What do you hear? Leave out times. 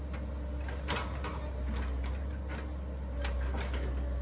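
Komatsu hydraulic excavator's diesel engine running steadily, with several sharp clanks and knocks as its bucket digs into concrete and stone rubble.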